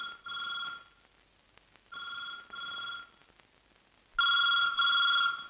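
Corded landline telephone ringing in a double-ring pattern: three pairs of short rings about a second apart, the last pair much louder than the first two.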